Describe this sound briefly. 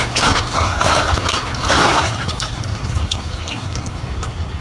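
Machete work on bamboo: a run of quick clicking and scraping as a cane is split into thin strips.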